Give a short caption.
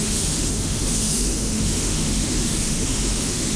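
Spray gun hissing as it sprays clear lacquer onto a car's front wing, over a steady low hum.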